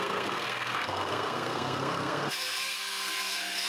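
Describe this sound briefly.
Power tools working timber.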